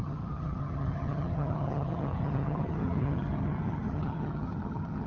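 Outdoor ambience with a low rumble of a vehicle passing by, swelling to its loudest about halfway through and then fading.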